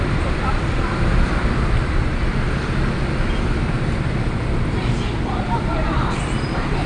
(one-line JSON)
{"title": "Gongzheng Rd., Luodong Township - walking on the Road", "date": "2014-07-28 08:49:00", "description": "walking on the Road, Various shops voices, Traffic Sound", "latitude": "24.68", "longitude": "121.77", "altitude": "17", "timezone": "Asia/Taipei"}